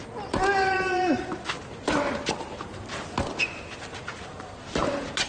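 Tennis ball being hit back and forth by rackets on a clay court, a sharp crack every second or so. A player grunts loudly on the shot about half a second in.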